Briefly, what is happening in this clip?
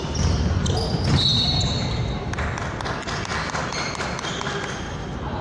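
Indoor basketball game on a hardwood court, echoing in a large hall: a ball bouncing on the floor, sneakers squeaking in short high chirps, and players calling out.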